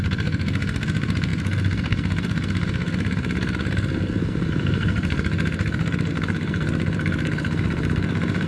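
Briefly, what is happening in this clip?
Single-cylinder diesel engine of a two-wheel walking tractor running steadily under load as it pulls a loaded trailer through a muddy rice field.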